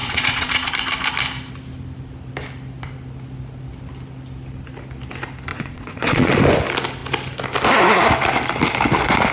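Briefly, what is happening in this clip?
Hands squishing and stretching slime. Bursts of wet crackling and clicking come and go.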